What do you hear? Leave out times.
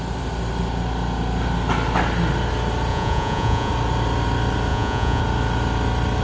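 Steady mechanical hum of running machinery.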